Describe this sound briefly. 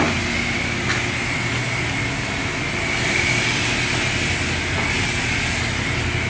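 Self-serve car wash high-pressure spray wand hissing steadily as its water jet hits a car's bumper and side panels, over a steady low hum, with a few faint ticks.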